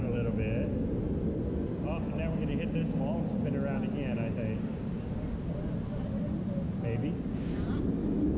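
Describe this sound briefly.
Water rushing and churning around a round raft on a river rapids ride, with steady wind buffeting on a body-mounted action camera. Riders' voices come through.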